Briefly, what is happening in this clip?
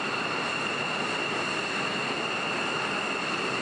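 Saab JAS 39 Gripen fighter jet idling on the ground: a steady high turbine whine with several steady tones over a hiss.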